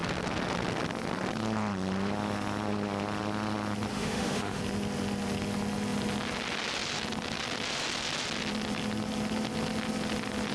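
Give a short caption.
Multirotor drone's brushless motors and propellers humming steadily, picked up by the camera on the drone itself; the pitch shifts a few times as the throttle changes.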